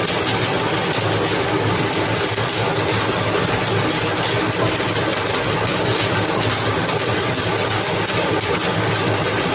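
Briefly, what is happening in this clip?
Chopped dried radish sizzling in hot oil in a wok as it is stir-fried with a spatula: a steady hiss with fine crackling throughout.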